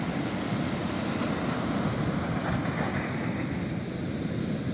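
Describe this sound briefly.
Heavy ocean surf breaking and washing up a sandy beach: a continuous rushing wash of water.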